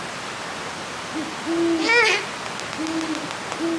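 Great horned owl hooting: a series of deep, low hoots starting about one and a half seconds in, with a louder, higher, wavering call about two seconds in. Several sharp clicks follow around the three-second mark.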